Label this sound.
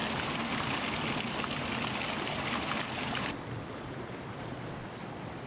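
stream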